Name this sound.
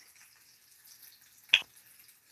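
handling noise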